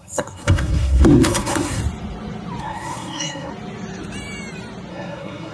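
A loud burst of knocks and clattering about half a second in, then a cat meowing three times in short high calls that bend up and down, the first the longest.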